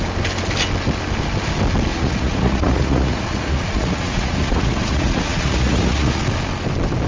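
Hitachi mini excavator's diesel engine running steadily under load with its hydraulics working, as the bucket digs through mud and water in a drain. A couple of short sharp knocks about half a second in.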